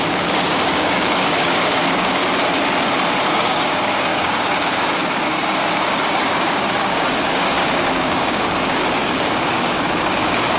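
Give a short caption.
Large offshore helicopter's rotor and turbines running loud and steady as it flies in over the sea and sets down on a helideck.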